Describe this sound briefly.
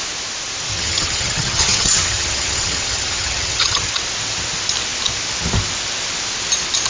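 Light metallic clicks and taps of nuts and a small wrench against the Hypro D30 diaphragm pump's manifold as the manifold nuts are put back on and run down.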